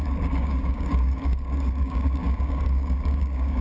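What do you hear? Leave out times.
Steady low rumble of wind and road vibration heard through a bike-mounted GoPro HD Hero sealed in its waterproof housing, as the road bike races along a wet street.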